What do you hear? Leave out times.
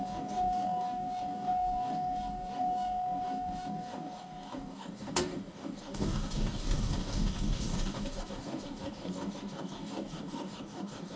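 1994 Pontiac Sunbird being started.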